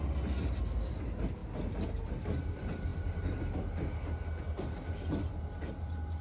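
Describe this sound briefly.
A freight train moving through a rail yard: a heavy low rumble with irregular clanks and knocks from the cars, and a thin, steady high squeal over it.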